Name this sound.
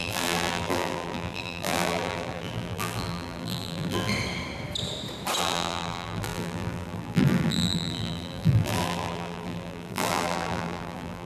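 badminton rally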